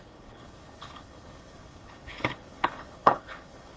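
Three short, sharp metallic clicks from jewelry pliers and a fine metal chain being handled on a craft mat, the last the loudest, after a few faint ticks.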